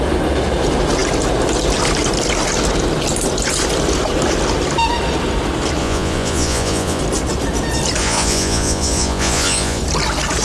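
Bath water trickling and splashing as a child is washed with a soapy sponge in a bathtub, in irregular small splashes over a steady low hum.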